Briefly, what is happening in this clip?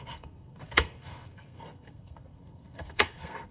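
Kitchen knife cutting a white onion on a bamboo cutting board: irregular crisp slices through the onion and knocks of the blade on the wood.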